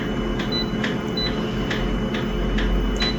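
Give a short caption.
Office copier's touchscreen control panel giving short, high beeps as a finger presses its on-screen buttons, a dozen or so across the stretch, over a steady run of sharp ticks and a low machine hum.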